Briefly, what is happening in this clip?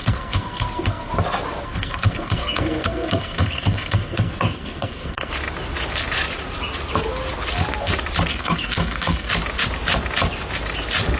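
Kitchen knife chopping shallots, chillies and spring onions on a thick wooden chopping block.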